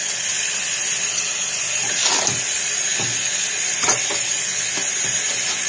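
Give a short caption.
Kitchen tap running steadily into a sink while dishes and a glass are washed by hand, with scattered clinks and knocks of dishware.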